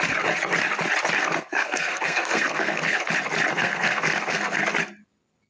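Wire whisk beating eggs and condensed milk in a bowl: a fast, steady rattle of the wires scraping and tapping against the bowl. It cuts off suddenly about four and a half seconds in, and after a short silence the whisking starts again near the end.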